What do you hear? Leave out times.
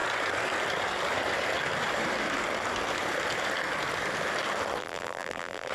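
Model train running along the layout track, heard from the camera wagon riding at its front.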